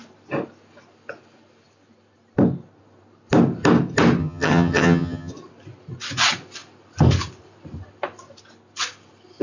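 Hammer blows on a thick round wooden board: one sharp strike, then a quick run of five or six, then a few more spaced out.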